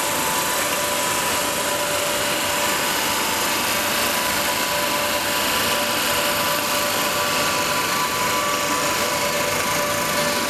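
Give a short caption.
Class 87 electric locomotive 87002 moving slowly past at close range: a loud, steady running noise from its motors and cooling fans, with two steady held tones through it.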